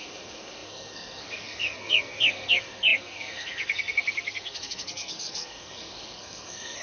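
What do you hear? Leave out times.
Songbirds singing.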